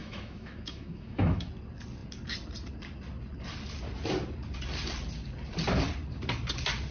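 Boiled red crab being picked apart by hand and eaten: scattered clicks and small cracks of shell with wet chewing sounds, and one louder knock about one and a half seconds in.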